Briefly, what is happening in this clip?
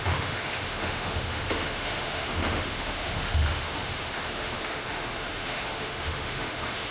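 Steady hiss of background noise with a few soft knocks scattered through it.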